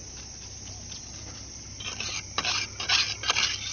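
Steel trowel scraping and smoothing wet flexible pointing compound onto a concrete ridge cap tile: a run of short, rough scrapes starting about halfway through.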